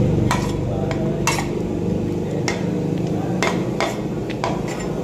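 Metal spoon knocking and scraping against the edge of a plate, tipping sliced garlic into a wok: about seven sharp clinks at uneven intervals.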